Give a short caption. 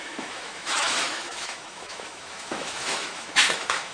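Scattered light footsteps, scuffs and knocks of someone moving about in a small room.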